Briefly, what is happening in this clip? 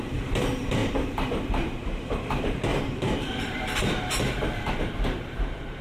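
JR East 209-series MUE-Train electric multiple unit running past, its wheels clacking over rail joints and points in quick clicks and pairs of clicks over a low running rumble.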